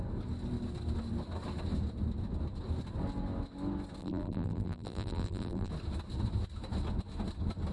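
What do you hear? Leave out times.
BMW E36 325's straight-six engine revving hard, rising and falling through the gears, heard from inside the car's cabin at rally pace, with gravel and stones rattling against the underbody.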